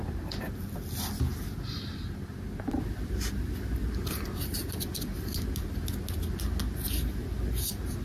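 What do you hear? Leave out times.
Small plastic dollhouse furniture being handled and set down on the toy house's plastic floor: light clicks and taps.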